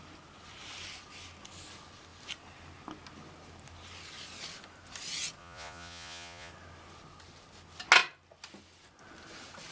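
Cloth rubbing and wiping over a PVC window frame and glass, in several swishing strokes. There are a few small clicks and one sharp knock about seven and a half seconds in, over a faint steady hum.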